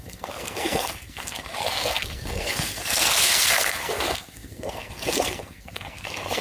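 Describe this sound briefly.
Shallow water splashing and sloshing in irregular surges as a person wades and kicks through a flooded rice field, kicking the water to startle climbing perch into darting.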